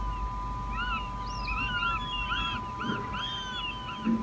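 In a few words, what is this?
goshawk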